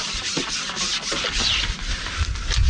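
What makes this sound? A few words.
rustling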